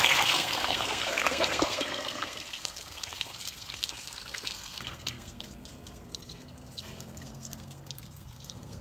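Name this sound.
hose water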